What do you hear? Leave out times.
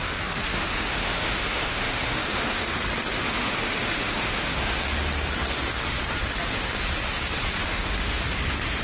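Steady rain falling and pattering on pavement, an even hiss with no let-up.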